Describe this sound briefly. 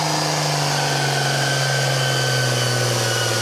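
Turbocharged diesel farm tractor engine at full throttle, pulling a weight-transfer sled. The engine note climbs early, holds high.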